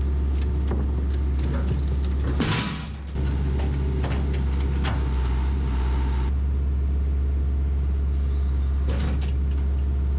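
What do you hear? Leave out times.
Hitachi hydraulic excavator's diesel engine running steadily as it lifts and stacks logs onto a trailer.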